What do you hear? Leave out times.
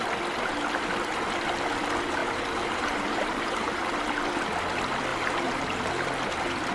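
Water rushing and splashing steadily over a small waterfall, a constant even sound.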